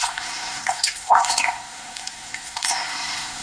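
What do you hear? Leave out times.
Dye-bath water dripping and lightly sloshing in a plastic tub as a shirt is held under and stirred with a spoon. Scattered small drips and splashes.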